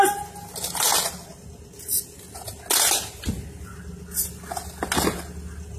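The tail of a shouted drill command, then cadets presenting arms with rifles: a handful of sharp slaps and knocks of hands on rifles, spread irregularly over several seconds, over a steady low hum.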